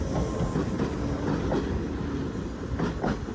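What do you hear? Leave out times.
JR West 381 series electric limited express pulling out and accelerating past: a rising whine and rhythmic clicking of wheels over rail joints. It grows louder as the cars go by.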